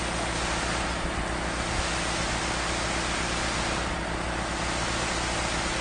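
Concrete pump running steadily, pushing concrete through the hose, its sound easing slightly about every three seconds.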